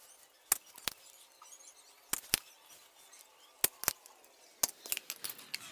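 Spring-loaded desoldering pump (solder sucker) clicking as it is cocked and fired over a capacitor's solder joints: sharp clicks, mostly in pairs about a second apart, with a run of lighter clicks near the end.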